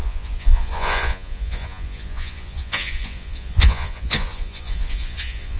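Paintball marker firing two shots about half a second apart, each a sharp pop, over a low wind rumble on the microphone.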